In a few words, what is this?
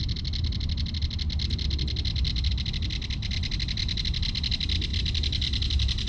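kingfisher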